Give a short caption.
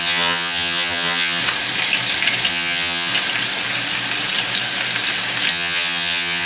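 Steaks searing in a hot frying pan, a steady sizzle.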